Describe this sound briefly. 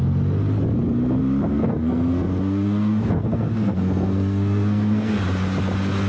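Benelli TRK 502 X's parallel-twin engine accelerating through the gears. Its pitch climbs, drops back at each upshift, and climbs again.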